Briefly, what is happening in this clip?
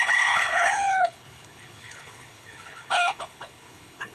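A rooster crowing.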